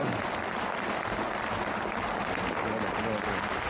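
Applause from members of a parliament: many people clapping at a steady level, with voices mixed in.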